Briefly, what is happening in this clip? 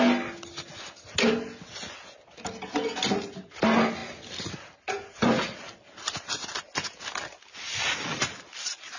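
Split firewood being handled and loaded into a small metal wood stove: irregular knocks and clatter of wood against wood and the stove's metal, the loudest a few sharp knocks with a brief ring after them.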